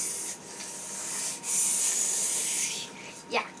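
Rubbing noise in two spells, a short one at the start and a longer one of about a second and a half past the middle.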